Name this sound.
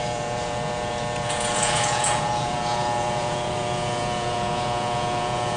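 hair clippers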